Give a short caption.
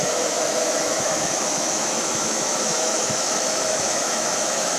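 Handheld hair dryer blowing steadily.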